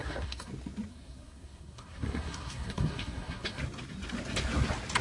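Off-road vehicle rumbling low as it creeps down a rough, steep trail, with knocks and rattles from the body jolting over the ground, louder from about two seconds in.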